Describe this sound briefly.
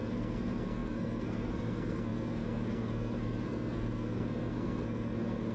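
John Deere combine harvesting wheat: its engine and threshing machinery running steadily with a low hum.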